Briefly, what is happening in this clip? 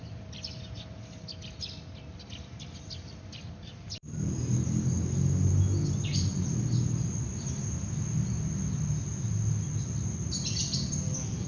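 Outdoor night ambience: insects trill steadily at a high pitch under many short bird chirps.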